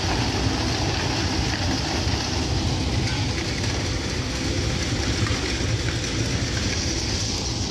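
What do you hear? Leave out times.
Ballast regulator working along the track: its diesel engine runs steadily while the sweeper unit clears leftover ballast stones off the rails and sleepers, a constant hiss over the engine's low running.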